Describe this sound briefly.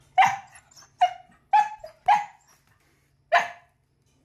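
Dog barking: a run of about a dozen short, sharp barks.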